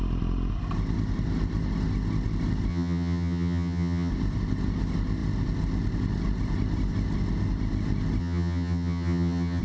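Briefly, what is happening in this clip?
BMW S1000RR inline-four engine idling steadily, heard close up.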